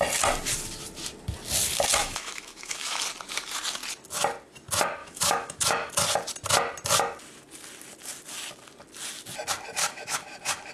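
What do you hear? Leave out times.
Chef's knife chopping on a wooden cutting board.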